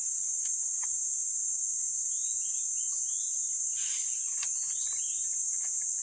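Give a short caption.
A steady high-pitched drone of insects, with about six sharp knocks as a steel pry bar strikes and levers the wooden formwork off a freshly poured concrete column, and short falling bird chirps in between.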